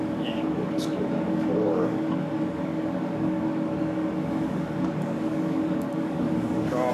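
Steady low mechanical hum of several steady tones, with a few faint handling sounds and brief low mutters over it.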